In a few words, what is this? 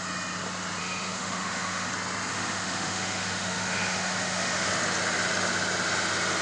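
motor grader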